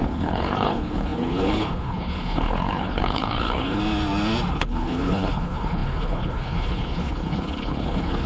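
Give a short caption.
KTM EXC enduro motorcycle engine revving up and down again and again on a dirt trail, with wind on the microphone.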